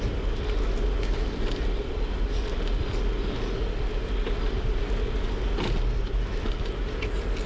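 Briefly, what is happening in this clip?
Riding noise from a bicycle on a rough paved path: a steady rumble of tyres rolling and wind on the microphone.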